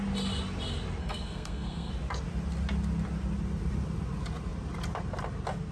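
A low steady rumble with a few short, light clicks and taps, most of them in the last second and a half, as parts are handled.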